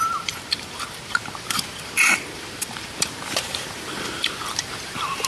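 A person chewing and sucking on a mouthful of crab in curry, with scattered small wet clicks and one louder burst of noise about one and a half seconds in.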